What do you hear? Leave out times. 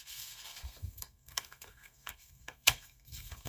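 Hands handling a plastic 4K Blu-ray case and its disc.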